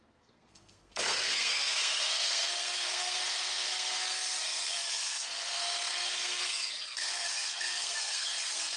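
A sliding compound mitre saw starts about a second in and runs with a steady high whine while its blade cuts through a small wooden block. The pitch dips briefly about seven seconds in.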